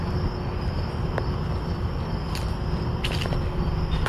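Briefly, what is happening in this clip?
Crickets chirping steadily over a constant low rumble of outdoor night noise, with a few scattered soft clicks.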